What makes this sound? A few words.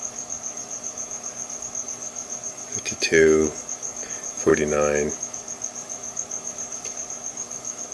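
chirping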